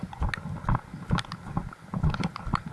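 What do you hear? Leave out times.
Footsteps on a dirt forest trail covered in dry leaves.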